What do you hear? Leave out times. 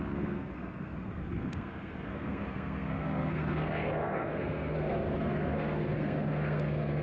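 A formation of nine de Havilland Tiger Moth biplanes flying past, their four-cylinder Gipsy Major engines running together.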